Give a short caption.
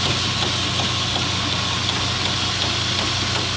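Stroke sander running steadily, its long belt pressed by a hand pad onto a board on the sliding table: a constant hum under a wide hiss.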